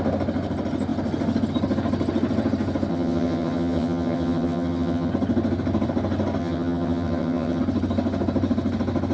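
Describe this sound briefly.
Pneumatic micropile drilling rig boring into dolomite rock: its engine runs steadily under a fast, even hammering from the drill.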